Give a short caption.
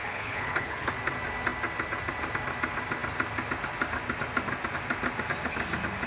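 Homemade robot arm's stepper motors running.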